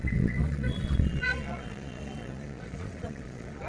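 Background voices, with a brief, high horn toot about one and a half seconds in.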